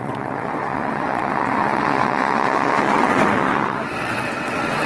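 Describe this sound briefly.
The Audi A7 h-tron, a fuel-cell electric car driven by electric motors, passing by with mostly tyre and wind noise.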